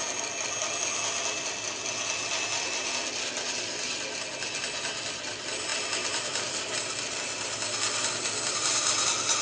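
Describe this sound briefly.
Bandsaw running and cutting through a plywood board.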